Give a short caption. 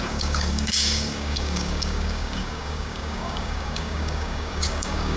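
Close-up eating sounds of small shrimp eaten by hand: scattered mouth clicks and lip smacks as he chews.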